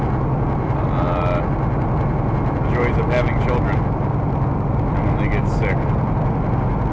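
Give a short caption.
Steady low drone of a semi truck's engine and road noise heard inside the cab while driving, with a man's voice speaking in short fragments over it.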